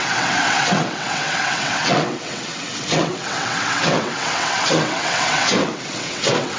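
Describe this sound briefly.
A train running past.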